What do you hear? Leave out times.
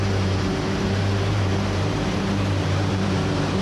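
A steady, unchanging mechanical hum with a low, even drone and overtones above it.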